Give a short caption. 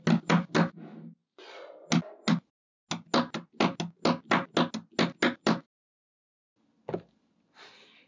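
Small magnetic balls clicking and snapping together in quick runs of sharp clicks, with pauses and faint rustling between.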